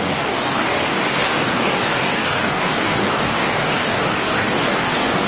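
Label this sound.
rushing water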